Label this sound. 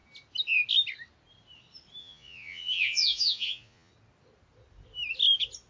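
songbird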